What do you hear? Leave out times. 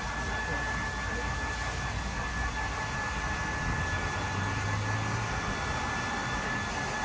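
Handheld hair dryer blowing steadily on a dog's coat: a continuous rush of air with a thin, steady high whine from its motor.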